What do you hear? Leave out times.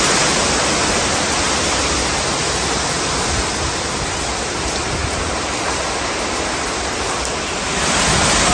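Hurricane-force wind and heavy rain: a steady rushing that swells and eases in gusts.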